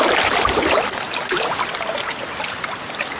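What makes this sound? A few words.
wading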